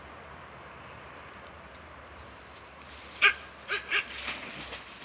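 Three short, sharp barks from an animal about three and a half seconds in, the first the loudest, followed by a couple of fainter calls, over a steady background hiss.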